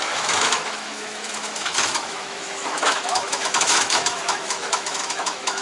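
Vaporetto water bus's engine drone as it comes alongside the stop, with a run of knocks and rattles about two and a half to four and a half seconds in and voices in the background.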